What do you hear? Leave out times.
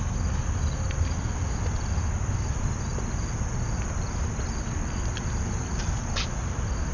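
A steady high-pitched insect chorus drones without a break, with a fainter insect chirping in a repeating pattern just below it. Under it all runs a steady low outdoor rumble, the loudest part of the sound.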